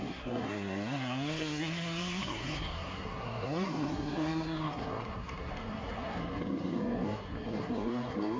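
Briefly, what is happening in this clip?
Yamaha YZ125's single-cylinder two-stroke engine being ridden hard on a dirt motocross track, its pitch climbing in runs of quick rising revs through the gears and dropping back off the throttle, over and over.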